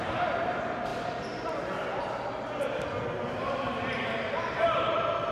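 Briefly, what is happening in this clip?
Basketball bouncing on a hardwood gym floor, mixed with players' shouts and spectator voices, echoing in a large gym.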